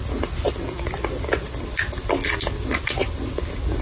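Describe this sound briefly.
Newborn Basset Hound puppies suckling at their mother: soft, irregular wet smacking and clicking from their mouths, with a few tiny squeaks.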